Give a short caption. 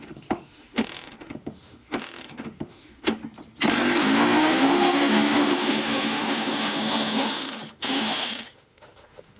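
Cordless electric ratchet whirring in short bursts as fender bolts are run out.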